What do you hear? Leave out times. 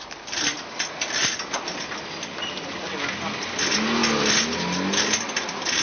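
Irregular metallic clinks and knocks as a car engine is manoeuvred into its engine bay.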